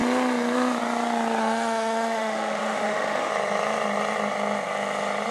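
Duramax 6.6 L turbodiesel V8 in a GMC Sierra pickup running hard under heavy load, pulling a weighted sled: a loud, steady engine drone that dips slightly in pitch about half a second in and rises briefly near the end.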